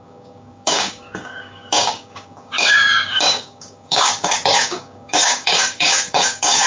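A utensil scraping and clinking against a stainless steel tray as sliced eggplant, green chilli and salted fish are tossed and mixed. It is a run of short strokes, a few at first and then quicker and closer together in the second half.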